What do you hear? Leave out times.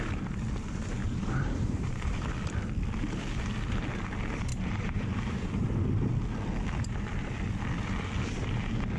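Mountain bike descending a gravel singletrack at speed: tyres crunching over loose stones, with wind buffeting the microphone and occasional knocks and rattles from the bike.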